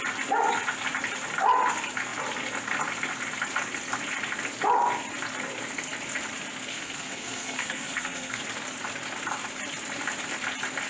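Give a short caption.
Battered porgy deep frying in a skillet of hot oil: a steady sizzle and crackle throughout.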